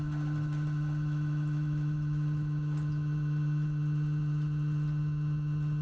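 Waste compactor container's drive running with a steady, loud hum while its press plate pushes forward under the bags. Near the end the hum drops in pitch and stops as the drive shuts off.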